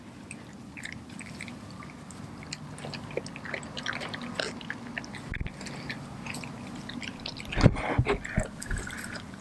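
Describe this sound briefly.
A Doberman chewing and biting into a whole raw feathered chicken, with many short sharp crunches and clicks as it works the carcass.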